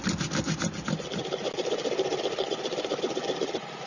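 Garlic cloves being grated on a small stainless-steel hand grater. Rapid rhythmic rasping strokes at about five a second in the first second, then softer and less regular scraping.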